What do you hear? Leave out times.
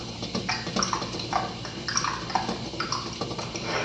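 Pot of eggs boiling on the stove, giving off irregular clicks and rattles over a low steady hiss.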